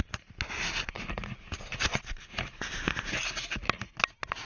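Camera handling noise: irregular rubbing, scraping and knocks on the microphone as the action camera is jostled and swung about.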